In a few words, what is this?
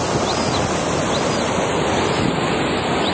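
gull chick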